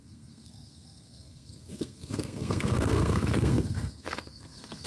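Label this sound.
dove wings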